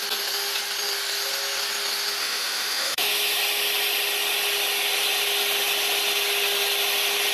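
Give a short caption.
Electric rotary carving tool with a small burr bit grinding into hardwood, its motor whining steadily under a hissing cut.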